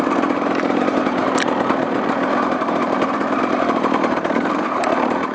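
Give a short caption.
Small off-road vehicle engine running at low, slightly varying revs while riding a trail, with a few sharp clicks.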